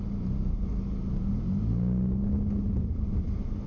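Off-road vehicle's engine running with a heavy low rumble, its pitch rising briefly about halfway through as it revs up.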